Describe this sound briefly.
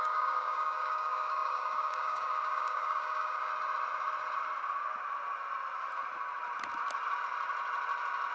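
Model diesel locomotive's onboard sound system playing a steady diesel engine drone through its small speaker, with light clicking from the model running on the track. The engine note eases down a little in pitch and level as the locomotive slows to a stop.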